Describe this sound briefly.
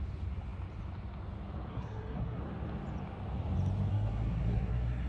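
A low engine hum whose pitch shifts up and down in steps.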